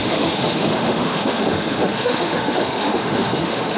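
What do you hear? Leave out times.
BR Standard Class 9F steam locomotive 92214 running slowly past with a goods train. The engine hisses steam and the wagon wheels click over the rail joints.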